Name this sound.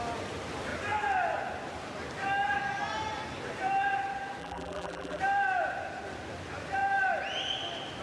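crowd shouting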